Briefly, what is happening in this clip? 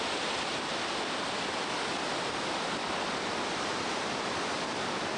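Ice collapsing from the front of the Russell Glacier.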